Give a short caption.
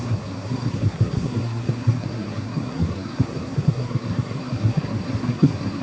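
Low, uneven rumble with many small irregular pulses, a horror-film soundtrack effect.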